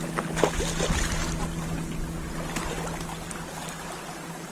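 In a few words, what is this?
fish splashing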